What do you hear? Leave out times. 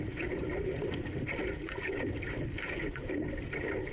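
Water rushing along the hull of a paddled outrigger canoe, with the repeated splash of paddle strokes over a steady low rumble.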